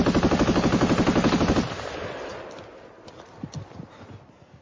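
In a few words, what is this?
machine gun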